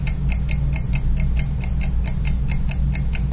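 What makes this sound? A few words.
kitchen timer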